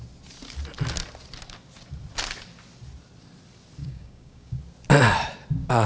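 Footsteps and light thumps on the stage as one speaker steps away from the podium microphone and another steps up. Near the end come two loud, shaky breaths or sighs close to the microphone.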